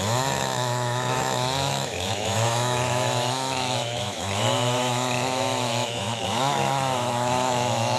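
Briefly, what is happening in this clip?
Petrol chainsaw running under load, ripping lengthwise along a squared log. The engine speed wavers up and down as the chain cuts.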